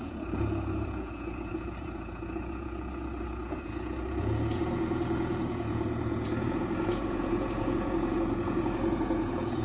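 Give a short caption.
JCB backhoe loader's diesel engine running, its revs rising and falling in steps as the machine moves.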